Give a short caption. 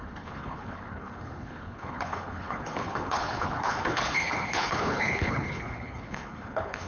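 Table tennis rally: the ball clicks off the players' bats and bounces on the table in quick runs of sharp taps. There are a few quieter pauses between points.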